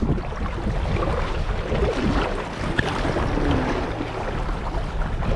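River current rushing and splashing close by, with wind buffeting the microphone in a steady low rumble.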